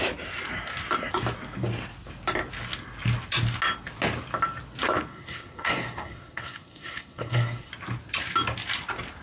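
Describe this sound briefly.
Metal spoon clinking and scraping against a ceramic bowl as rice, raw squid sashimi and red chili sauce are mixed together: irregular sharp clinks, sometimes several close together, with short gaps between.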